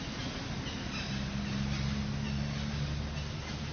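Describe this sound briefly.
Outdoor ambience: a steady high insect drone and scattered small bird chirps over a low rumble.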